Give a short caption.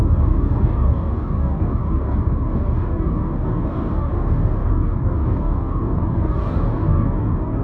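Steady road noise heard inside a moving car's cabin: the low rumble of the engine and tyres on the asphalt, without change in pace.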